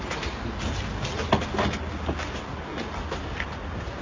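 A few short knocks and scrapes as a coffin is slid into the back of a hearse, the sharpest about one and a half seconds in, over a low steady rumble.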